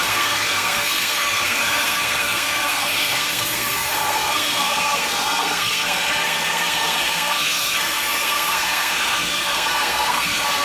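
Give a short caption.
Corded jigsaw cutting through plywood.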